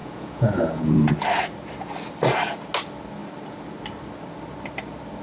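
Computer mouse and keyboard clicks: a handful of scattered sharp clicks and taps, the loudest about two and a half seconds in, with fainter ticks later. A brief low hummed voice sound comes about a second in.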